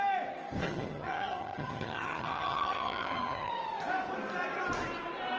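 A body hits the wrestling ring's canvas with a loud thud about half a second in, with lighter knocks later. Shouting voices run through it, including one long, falling yell in the middle.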